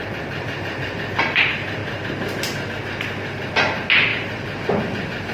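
Snooker balls clacking sharply against each other: a pair of clicks about one and a half seconds in and a louder pair about four seconds in, with a few fainter knocks between, over a steady background hiss.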